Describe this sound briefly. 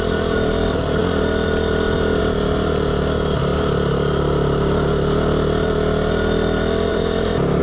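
KTM Duke 200's single-cylinder engine running steadily while riding.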